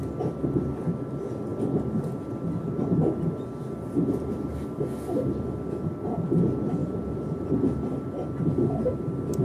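Running noise heard inside the passenger car of a Lastochka (Siemens Desiro RUS) electric train at speed: a steady low rumble from wheels and track, with a constant faint high hum over it.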